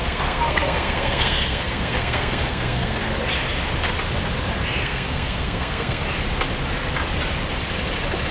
碧雲寺竹林生態池, Hsiao Liouciou Island - In bamboo
In bamboo
Zoom H2n MS +XY